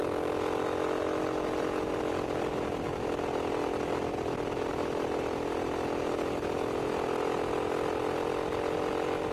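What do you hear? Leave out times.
Racing kart engine at high revs, heard from on board.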